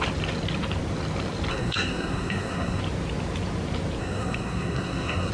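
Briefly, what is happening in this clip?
Close-miked chewing and soft mouth clicks of a person eating.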